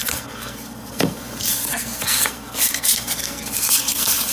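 Magic: The Gathering trading cards being handled and sorted by hand: two light taps early on, then soft, uneven sliding and rustling as the cards are flicked through, faint throughout.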